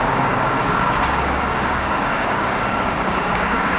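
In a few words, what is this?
vehicle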